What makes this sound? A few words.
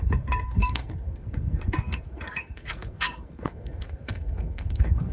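campfire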